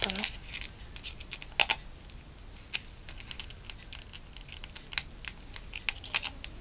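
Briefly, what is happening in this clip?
Small packaging crinkling and clicking in the hands as it is worked at and pried to get it open.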